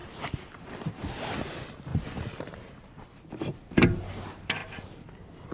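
Rustling and handling noises as the rear door of a truck bed camper shell is opened from outside, with a sharp knock of the door or its latch about four seconds in and a smaller click shortly after.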